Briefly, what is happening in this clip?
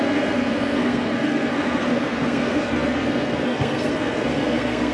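Hose-fed pet grooming blow dryer running steadily: an even rush of air over a constant motor hum, blowing through a puppy's coat.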